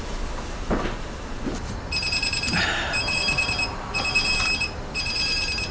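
A few faint knocks, then a telephone ringing in four short, high trilling bursts about a second apart.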